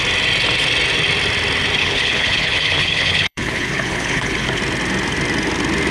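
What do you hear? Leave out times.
Model diesel locomotives and cars running on the layout track: a steady clattering rattle of small wheels over the rails with a motor hum.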